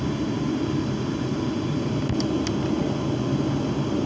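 Steady low rumble inside a class 350 Desiro electric multiple unit travelling along the line, with one sharp knock about halfway through.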